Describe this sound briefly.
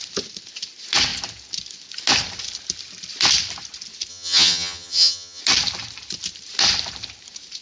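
Wetterlings Bushman axe chopping into a small standing tree to fell it.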